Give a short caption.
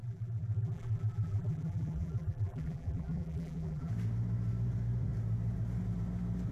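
1986 Corvette's 5.7-litre V8 idling steadily through a Borla cat-back exhaust with stinger tips, a deep, even exhaust note.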